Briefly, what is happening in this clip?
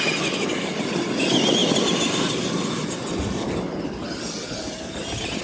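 Radio-controlled monster trucks racing over a dirt track, their electric motors whining and wavering in pitch as they accelerate, over a steady noise of tyres on dirt.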